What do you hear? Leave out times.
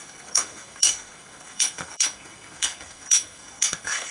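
Two metal-wheeled Beyblade tops spinning and colliding in a plastic stadium: sharp clacks as they strike each other and the stadium wall.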